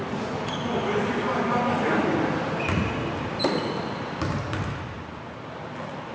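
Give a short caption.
Basketball bouncing on a hardwood gym floor, with players' and spectators' voices echoing around a large gymnasium.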